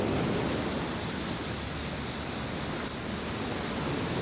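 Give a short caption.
Sea waves breaking and washing up a beach.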